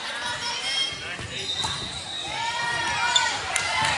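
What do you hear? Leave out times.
Indoor volleyball rally in a gym: many voices of players and spectators calling and cheering, with sharp ball hits and a few short high squeaks.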